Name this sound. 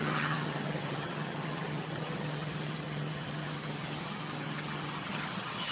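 ambient noise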